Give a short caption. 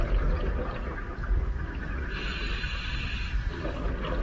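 Scuba diver breathing through a regulator underwater.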